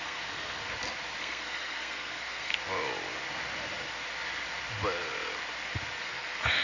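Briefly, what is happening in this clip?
Steady hiss of the ROV control-room microphone feed under a faint steady hum.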